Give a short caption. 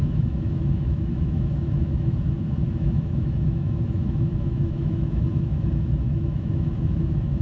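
Engine and airflow noise inside the cabin of a Boeing 777-300 climbing after takeoff: a steady low rumble with a faint hum over it.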